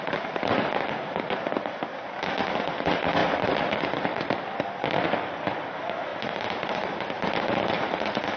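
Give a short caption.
Aerial fireworks bursting into crackling stars.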